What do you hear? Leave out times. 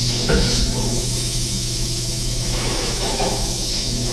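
Air-powered spray gun hissing steadily as it sprays Gatorhyde spray-in bedliner, with a steady low hum underneath.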